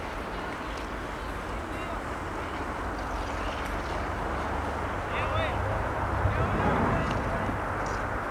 Lithuania, Utena, public skating rink
public skating rink in our town